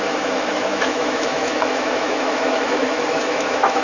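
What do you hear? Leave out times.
Steady room tone: a low hum and hiss.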